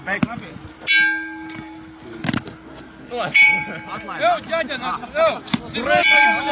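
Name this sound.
gong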